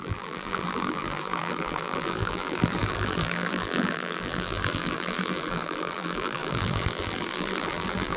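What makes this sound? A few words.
stream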